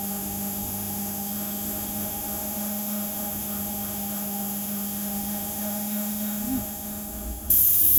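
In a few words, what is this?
spray can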